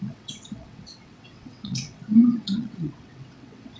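Close-up eating sounds: scattered wet clicks and smacks of chewing, with a few louder, low mouth sounds a little after two seconds in.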